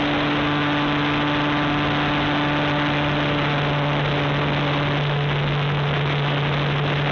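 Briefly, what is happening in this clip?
Electric 1400kv brushless outrunner motor and propeller of an RC airplane running in flight, heard close up from the onboard camera: a loud steady drone over rushing air noise.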